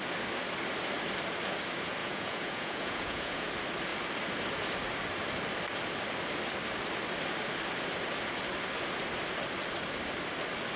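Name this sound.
rain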